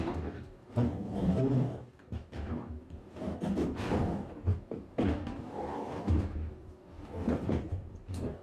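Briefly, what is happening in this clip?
Irregular wooden knocks and clunks, many of them, as a wooden cabinet is handled and moved about.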